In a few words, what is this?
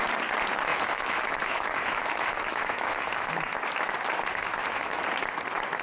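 applause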